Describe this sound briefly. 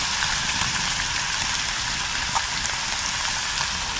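Skin-on brook trout frying skin side down in lard in a metal pan on a grate over a campfire: a steady sizzle with many small pops and crackles.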